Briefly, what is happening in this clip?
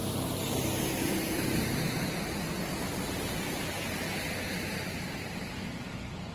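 Motorboat passing at speed.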